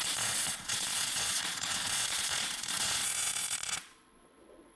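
Wire-feed (MIG) welder arc crackling steadily as a steel bracket is welded, with a short break about a second in; the arc stops suddenly after about four seconds.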